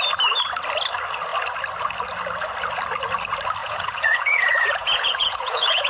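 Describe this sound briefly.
Steady rush of running water.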